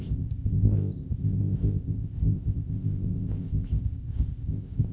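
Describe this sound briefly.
Wind buffeting the microphone.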